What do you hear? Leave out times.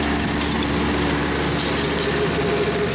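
Farm tractor's diesel engine running steadily under load while pulling a mounted precision maize drill at work.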